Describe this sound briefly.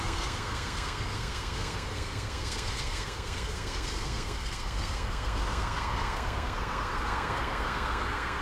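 CSX double-stack intermodal freight train rolling past, a steady rumble and clatter of container cars' wheels on the rails.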